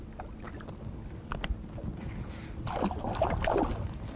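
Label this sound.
fish splash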